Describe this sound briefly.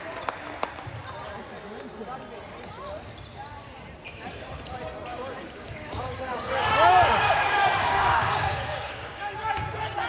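A basketball game in a school gymnasium: the ball bouncing on the hardwood court as players dribble, with spectators' voices and shouts echoing through the hall.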